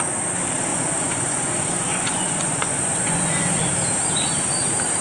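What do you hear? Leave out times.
Steady high-pitched chirring of insects, unbroken throughout. Over it come a few faint soft clicks from hands working spice paste into raw fish steaks.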